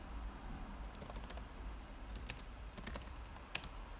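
Typing on a computer keyboard: irregular keystrokes, a few sharper key clicks in the second half.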